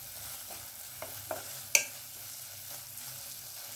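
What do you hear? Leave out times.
Spatula stirring and scraping a thick tomato-onion masala in a nonstick pan over a faint steady sizzle, with scattered sharp taps of the spatula on the pan.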